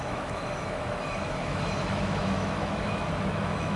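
Freight train on the nearby tracks, switching and shuffling cars: a steady low rumble that grows a little louder about two seconds in, with faint steady tones above it.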